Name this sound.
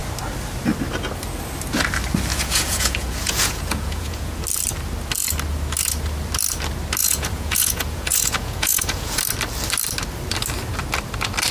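ratchet wrench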